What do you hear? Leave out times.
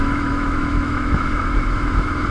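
BMW R1150GS Adventure's flat-twin boxer engine running steadily at a constant pace on a gravel track, mixed with steady wind and tyre noise.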